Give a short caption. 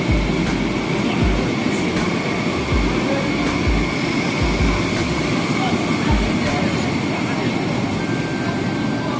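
CRH high-speed electric train pulling into the platform and rolling past at low speed.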